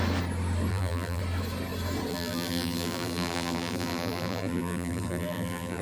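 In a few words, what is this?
angle grinder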